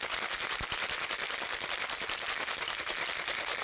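Ice rattling hard inside a copper cocktail shaker shaken fast and steadily, a dense even run of sharp knocks, as a cocktail is shaken to chill it.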